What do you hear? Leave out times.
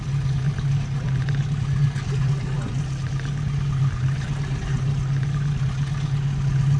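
Fishing boat's engine running steadily with an even low drone.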